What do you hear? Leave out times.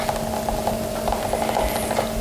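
Thick blended broccoli soup pouring from a blender jug into a bowl.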